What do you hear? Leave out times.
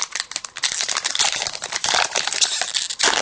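A baseball card pack's wrapper being torn open and crinkled by hand.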